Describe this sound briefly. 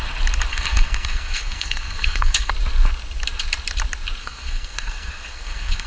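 Mountain bike rolling over a dirt trail.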